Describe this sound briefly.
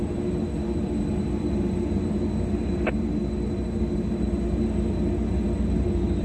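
Steady running rumble of a moving vehicle heard from inside it.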